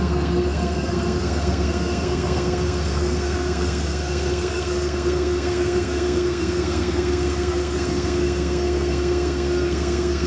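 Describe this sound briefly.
Metro-North commuter train running through an elevated station: a steady rumble of wheels on rail with a held hum and high wheel squeal.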